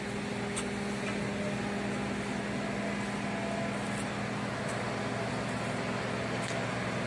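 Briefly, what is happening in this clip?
Steady drone of heavy construction machinery engines.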